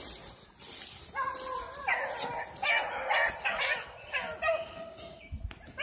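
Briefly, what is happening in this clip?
Dogs barking over and over, several voices overlapping at times.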